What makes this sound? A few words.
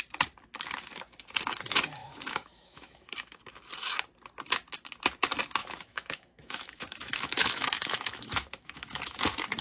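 plastic bag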